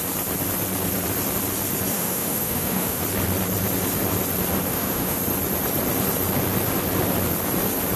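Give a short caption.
Ultrasonic tank running with its submerged transducer driving the water: a steady hiss from the agitated, circulating water, with a steady high-pitched whine above it and a faint low hum.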